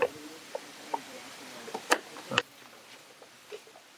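Knife chopping carrots on a cutting board: irregular sharp knocks of the blade striking the board, three in quick succession at the start and a few more spaced out after, the loudest two about two seconds in.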